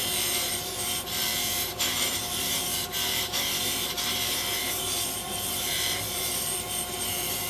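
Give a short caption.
A 1/8 inch parting tool scraping and cutting a spinning spalted maple bangle blank on a mini lathe, turning the outside round, over the lathe's steady motor hum.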